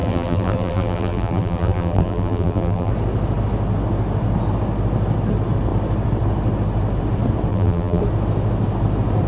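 A steady low rumble runs at an even level throughout, with a few faint ticks above it.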